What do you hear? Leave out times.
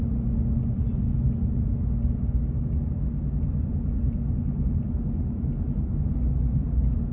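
Inside a moving car: a steady low rumble of road and engine noise.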